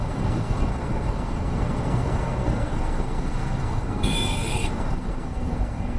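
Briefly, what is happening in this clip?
Yamaha MT-15 motorcycle engine running under way with heavy wind rush, its pitch rising and falling with the throttle.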